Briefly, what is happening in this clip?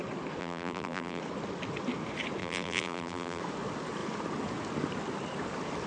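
A river flowing steadily, with scattered sharp clicks and knocks of close handling throughout.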